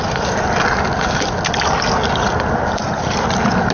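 A hand sloshing and scraping in the muddy water of a small rock basin, with scattered small clicks and splashes. A sharp click near the end, then the sound cuts off abruptly.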